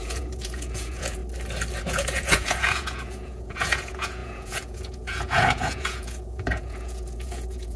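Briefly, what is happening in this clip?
Knife cutting raw chicken on a plastic cutting board: scattered short clicks, scrapes and tearing as the blade works through skin and the thigh joint, with gloved hands rubbing on the meat.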